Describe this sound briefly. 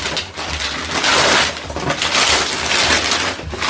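Wrapping paper being torn off a present and crinkled.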